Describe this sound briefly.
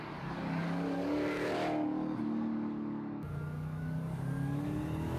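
Supercharged Hellcat V8 in a 1969 Plymouth Road Runner revving up under hard acceleration, its pitch climbing.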